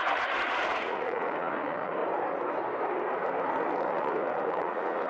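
Loud jet noise from the twin engines of an F/A-18 Hornet-type fighter flying overhead. About half a second in, the high hiss falls away, leaving a lower, steady rush.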